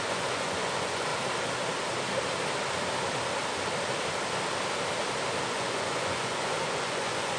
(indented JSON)
{
  "title": "五峰旗瀑布, 礁溪鄉Yilan County - Waterfalls and Stream",
  "date": "2016-12-07 10:14:00",
  "description": "Waterfalls and Stream\nZoom H2n MS+ XY",
  "latitude": "24.83",
  "longitude": "121.75",
  "timezone": "GMT+1"
}